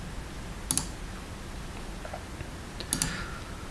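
Two faint computer mouse clicks about two seconds apart, over near-silent room tone.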